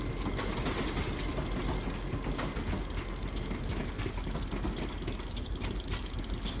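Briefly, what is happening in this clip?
Trains moving through a station.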